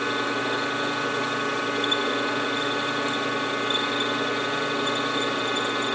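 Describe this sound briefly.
Milling machine spindle starting up and running at about 600 RPM with a boring head, a steady whine of several tones, while a high-speed steel boring bar takes a cleanup pass in a drilled hole.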